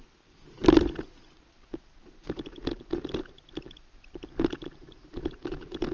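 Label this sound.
bicycle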